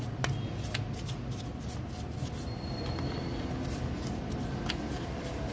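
Stiff hand brush scrubbing grease off the engine's timing area and cylinder head, a steady rasping of bristles on metal with a few sharp clicks as it knocks against parts.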